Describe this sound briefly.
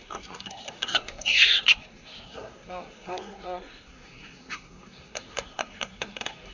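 Mynas at a bird table calling, in repeated bursts of fast harsh notes.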